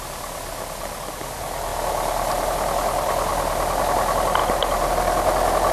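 Off-road truck's engine running at low, steady revs as the truck crawls up to and past the camera, growing louder as it comes closer. A couple of short snaps near the end.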